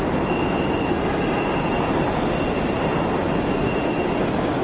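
New York City subway train running through the station: a loud, steady rumble with a thin high wheel squeal that stops near the end.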